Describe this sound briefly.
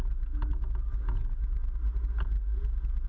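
Sportfishing boat's inboard engines running steadily at trolling speed, a deep, even drone, with scattered light clicks.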